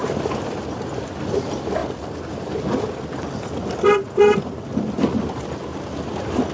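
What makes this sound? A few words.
car horn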